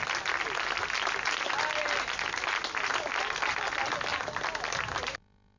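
Audience applauding, a dense crowd of hand claps, which cuts off suddenly about five seconds in, leaving near silence.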